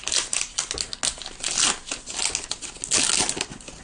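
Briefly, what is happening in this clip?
Plastic wrapper of a baseball card pack being torn open and crinkled by hand.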